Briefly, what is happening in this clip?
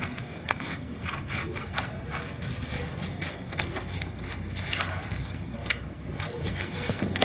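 Scissors cutting through stiff chart paper.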